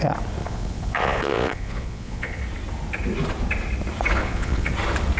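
A horse's hooves striking sand arena footing, a few faint, irregularly spaced soft knocks and ticks.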